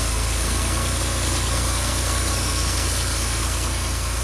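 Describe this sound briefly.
1984 Porsche 911 Carrera's air-cooled 3.2-litre flat-six idling steadily, heard close to the engine with the rear lid open.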